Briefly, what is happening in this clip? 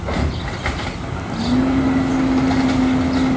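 Amrep automated side-loader recycling truck working nearby over a low engine rumble.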